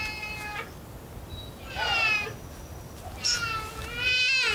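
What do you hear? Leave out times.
Black bear cub calling for its mother.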